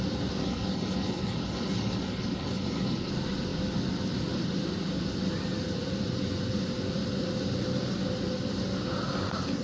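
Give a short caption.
Steady low hum and rumble with a few held tones, like an engine or machine running without change.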